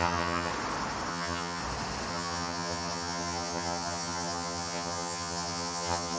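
Steady city street noise, a low traffic rumble with a few faint clicks.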